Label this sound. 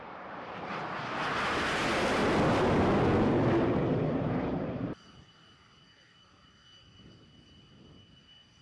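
jet engine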